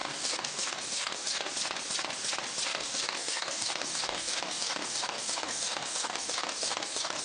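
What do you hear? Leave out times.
Paperboard six-bottle-carrier making machine running, a loud, fast and even mechanical clacking with each cycle.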